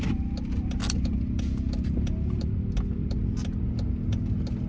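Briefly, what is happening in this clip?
Inside a car's cabin: a steady low rumble of the engine and road with scattered light ticks.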